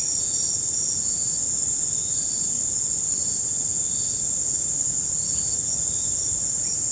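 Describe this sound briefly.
Dense insect chorus: a steady, high-pitched buzz.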